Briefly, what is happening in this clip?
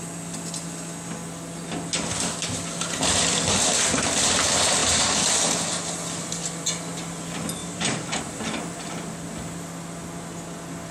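Long-reach demolition excavator running with a steady engine hum.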